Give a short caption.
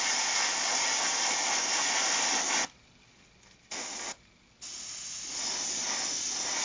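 Iwata Eclipse HP-CS airbrush with a 0.3 mm needle spraying acrylic paint.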